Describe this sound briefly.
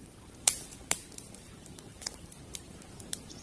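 Small kindling fire in a stone fire ring crackling with sharp, irregular snaps throughout. A bird chirps briefly now and then above the crackle.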